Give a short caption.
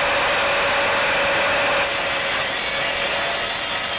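Evolution R255SMS 10-inch miter saw running at speed with its TCT multi-material blade.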